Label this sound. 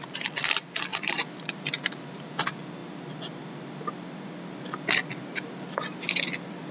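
card pack wrapper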